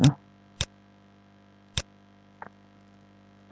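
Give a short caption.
Sharp, separate clicks of a computer mouse and keyboard while editing code, about six in all, irregularly spaced. The first two are the loudest and the later ones grow fainter. A faint steady electrical hum runs underneath.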